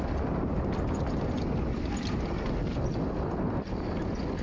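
Wind buffeting the camera microphone as a mountain bike descends a dirt trail at speed, with the steady rumble of the tyres on the dirt and scattered clicks and knocks from the bike rattling over small rocks and bumps.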